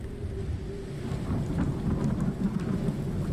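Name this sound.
thunder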